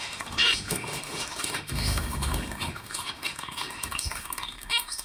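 Water trickling from a small electric bird-bath fountain, its jets falling into a shallow basin, with a short series of finch chirps a little under half a second in.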